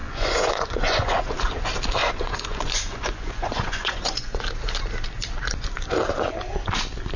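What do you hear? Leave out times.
A person biting into and chewing steamed buns and dumplings, with many irregular wet smacking and clicking mouth sounds.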